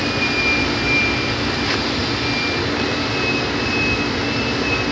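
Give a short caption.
A steady mechanical drone with a low hum and a thin, slightly wavering high whine above it, unchanging throughout.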